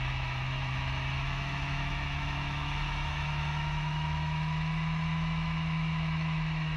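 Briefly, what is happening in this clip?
Honda sportbike engine running hard at track speed under a steady rush of wind on the microphone.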